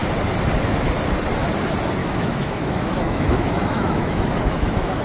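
Sea surf washing against rocks and a sea wall: a steady rush of water noise, with a brief louder hiss near the end.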